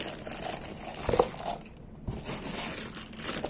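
Clear plastic packaging bags crinkling as wrapped items are handled, irregular crackling with a few sharp clicks and a short lull about halfway through.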